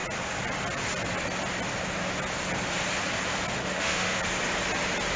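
Steady factory background noise with a constant low hum, a few faint clicks near the start.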